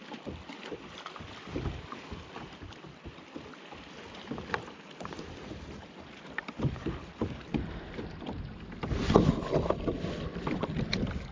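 Water lapping and splashing against a plastic kayak hull, with scattered small knocks and wind buffeting the microphone. It grows louder from about seven seconds in, with a low rush of wind over the microphone from about ten seconds.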